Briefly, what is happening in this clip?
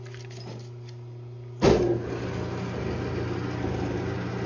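Logan metal lathe: a low steady hum with a few light clicks.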